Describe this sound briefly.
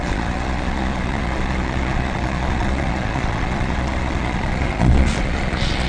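Dump truck's diesel engine idling with a steady low rumble.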